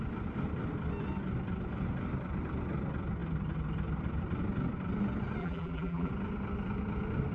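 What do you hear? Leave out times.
Engine of a tracked all-terrain vehicle running steadily as it pushes through broken river ice.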